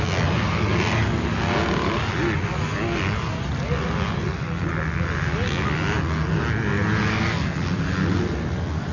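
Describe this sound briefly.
Several motocross dirt bikes racing around the track, their engines revving up and down as the riders accelerate and back off for corners and jumps, with voices in the background.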